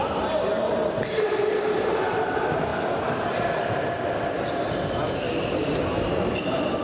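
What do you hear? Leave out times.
Indoor futsal play echoing in a large sports hall: the ball being kicked and bouncing on the hard court, players' shoes squeaking in many short high chirps, and shouted calls between players.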